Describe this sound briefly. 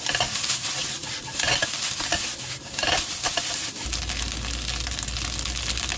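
Fried rice sizzling in a hot pan as it is stir-fried, the spatula scraping and clacking against the pan.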